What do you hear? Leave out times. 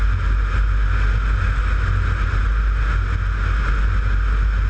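Jabiru light aircraft's engine and propeller running steadily in low flight, mixed with heavy wind rush on an outside-mounted camera.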